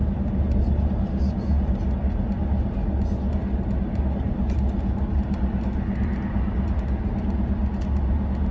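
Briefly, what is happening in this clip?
Cabin sound of a Plaxton Elite I coach on a Volvo B11RT chassis cruising at steady motorway speed: the even low drone of its rear-mounted straight-six diesel, with tyre and road noise over it.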